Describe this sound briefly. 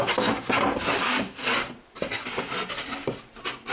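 Plywood panels knocking and scraping against one another and sliding on a cutting mat as they are stood up and fitted into a box, in a dense run of knocks and rubbing.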